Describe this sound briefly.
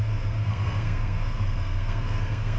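Steady low rumble of a truck cruising at highway speed, mixed with wind and road noise.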